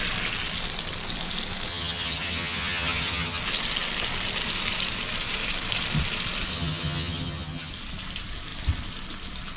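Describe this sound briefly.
Coated crappie and perch fillets shallow-frying in vegetable oil in a small skillet.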